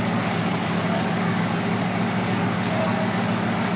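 Bugatti Veyron's quad-turbo W16 engine idling with a steady low hum.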